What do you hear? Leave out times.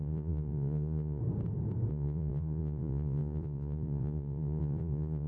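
Steady low drone heard inside the cabin of a Boeing 737-900ER airliner in flight, from its CFM56-7B turbofan engines and the air rushing past the fuselage. The noise is even and unbroken throughout.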